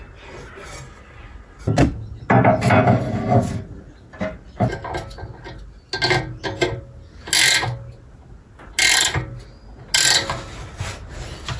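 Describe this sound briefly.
Clicks and knocks of hand work on the drive assembly of a Venco No. 5 potter's wheel.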